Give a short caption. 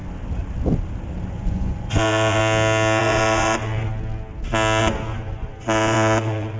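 Deep ship's horn of the self-unloading lake freighter Manistee.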